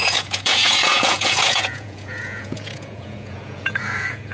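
Metal hand tools and steel bushes clinking and clanking against each other: a quick run of sharp metallic clinks over the first couple of seconds, then a few lighter clicks near the end.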